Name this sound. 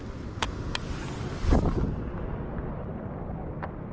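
wind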